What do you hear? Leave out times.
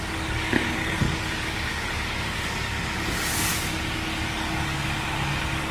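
Steady drone of running industrial machinery or an idling engine: a constant hum over a low rumble.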